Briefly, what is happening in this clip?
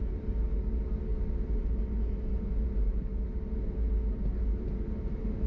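Steady engine and airflow noise heard inside the passenger cabin of an Airbus A320neo in flight: a deep, even rumble with a constant hum tone over it.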